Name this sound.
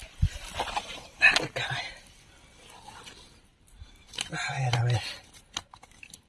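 fishing net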